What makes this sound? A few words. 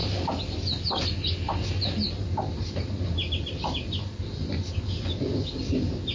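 chicken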